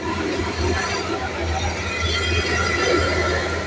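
A Caterpillar tracked excavator's diesel engine running with a steady low drone, with high squeals from the machine as it moves on its tracks.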